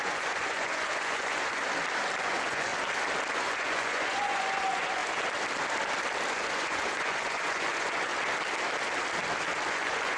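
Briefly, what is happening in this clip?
Concert audience applauding, a dense, even clapping at a steady level throughout.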